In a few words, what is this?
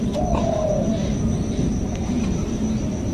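dove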